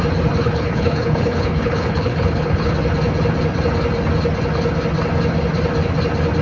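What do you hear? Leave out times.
Mining dump truck's diesel engine running steadily as it drives along a haul road, heard from inside the cab: an even, unchanging drone.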